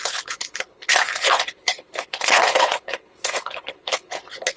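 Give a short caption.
A 2016 Gypsy Queen baseball card pack's wrapper being torn open and crinkled in the hands.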